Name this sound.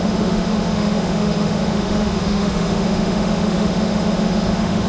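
drone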